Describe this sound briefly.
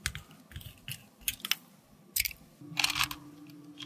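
Close-miked makeup handling.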